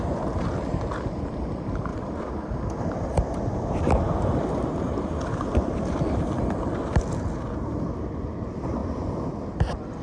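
Steady wind buffeting the microphone, with the sea behind it, broken by about five short sharp clicks and knocks, the loudest about seven seconds in.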